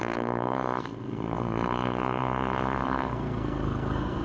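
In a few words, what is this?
ATV engine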